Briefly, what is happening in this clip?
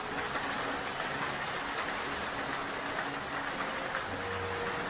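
A hummingbird singing in steady rain.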